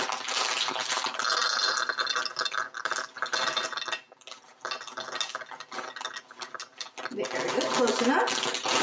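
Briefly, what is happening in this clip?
Round pretzels poured from a plastic bag into a small measuring cup: a dense rattle of many small clicks and clatters.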